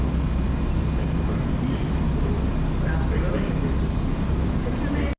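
Open-air ambience: a steady low rumble with faint, indistinct background voices. It cuts out abruptly for a moment near the end, and a quieter ambience follows.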